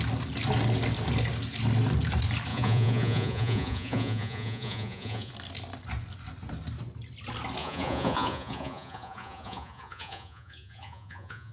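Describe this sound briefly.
Kitchen tap running into a bowl of okra in a stainless-steel sink, the water splashing as the pods are rinsed by hand.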